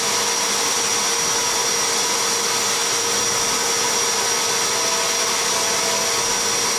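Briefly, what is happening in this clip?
CNC spindle at 6000 rpm engraving acrylic with an indexable carbide-insert engraving tool, under a jet of chilled air blown onto the cut. The sound is a loud, steady hiss with several held whining tones, unchanging throughout.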